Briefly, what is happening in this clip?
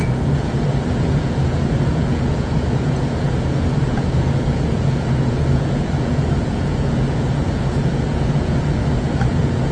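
Steady low hum of running equipment, with a few light glass clinks from a glass tube or pipette knocking against a glass beaker.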